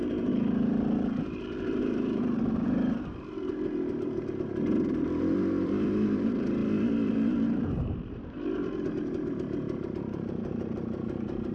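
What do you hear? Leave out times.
Dirt bike engine on an off-road trail, its revs rising and falling again and again as the throttle is worked.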